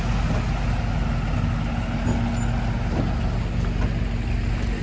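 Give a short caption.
A delivery box truck's engine idling close by, a steady low hum, over the hiss of traffic on wet, slushy streets.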